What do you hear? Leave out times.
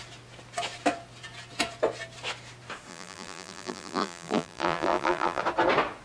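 Metal engine parts and hand tools clinking, knocking and scraping as an early 1920s Willys Knight sleeve-valve engine is taken apart: irregular clicks and clatter.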